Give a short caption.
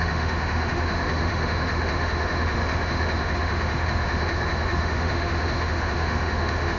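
Scania R500 truck's V8 diesel running steadily while it drives the hydraulics of the JOAB hooklift arm as the arm is lowered and raised, with a steady whine over the engine.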